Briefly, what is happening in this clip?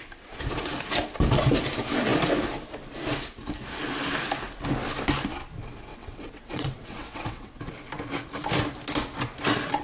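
Scissors cutting along the packing tape of a cardboard box: irregular snips and rasping strokes as the blades saw through the tape, with tape tearing and cardboard rustling under the hands.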